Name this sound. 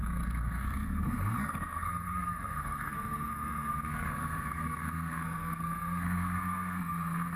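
snowmobile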